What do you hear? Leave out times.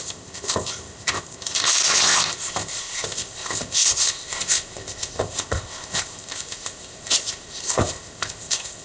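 A deck of tarot cards being shuffled by hand: a run of soft card clicks and slaps.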